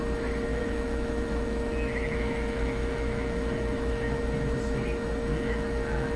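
Steady electrical hum with a faint high-pitched whine from a CRT television set whose sound is turned down.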